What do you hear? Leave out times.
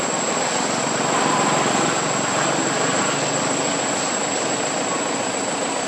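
Steady outdoor ambience.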